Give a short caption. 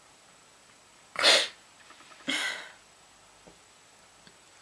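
A girl crying, with short sharp sobbing breaths.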